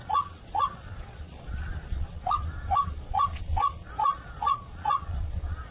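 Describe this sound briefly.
White-breasted waterhen calling.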